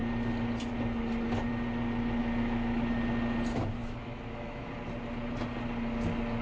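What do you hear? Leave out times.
Massey Ferguson 5711's four-cylinder diesel engine running at low revs, around 900 rpm, heard from inside the tractor cab as a steady hum with one constant tone.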